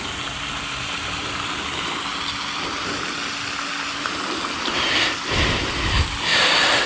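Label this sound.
fish splash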